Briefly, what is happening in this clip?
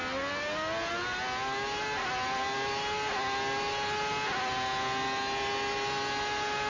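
Ferrari Formula 1 V12 engine heard from the onboard camera at full throttle, climbing in pitch through the gears.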